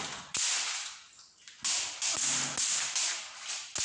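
Electric fly-swatter racket zapping flies: about eight sharp snapping cracks at irregular intervals, each trailing off in a brief hissing sizzle as a fly is burnt on the charged mesh.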